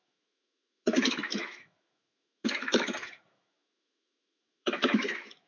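A person coughing in short bouts, three of them about a second and a half to two seconds apart after the tail of one at the start, each bout a pair of quick coughs. Heard over a video call, with dead silence between the coughs.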